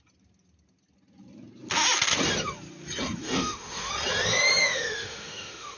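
Suzuki Carry 1.0's four-cylinder petrol engine starting about two seconds in, then revved up once, its pitch rising to a peak and falling back as it settles. It is a test run after the ignition leads that leaked spark and made it misfire were repaired.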